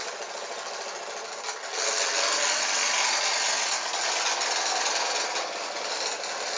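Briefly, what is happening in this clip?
Oscillating electric toothbrush motor switched on, buzzing and rattling steadily as it drives a cam that wiggles the flipper paddle of a toy boat in bath water.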